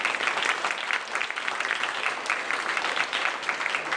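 Audience applauding: many people clapping steadily at the close of a talk.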